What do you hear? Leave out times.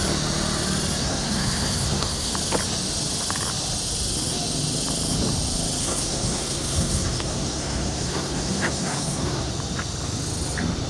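Insect chorus.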